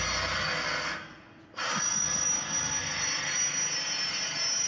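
Handheld electric drill boring through steel, the bit squealing with high steady tones over the motor. It stops about a second in and starts again after a short pause.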